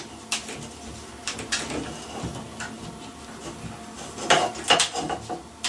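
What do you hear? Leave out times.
Plastic LED ceiling light fitting being handled as its wires are poked through the grommet and the base is pressed up against the ceiling: scattered light clicks, knocks and rubbing.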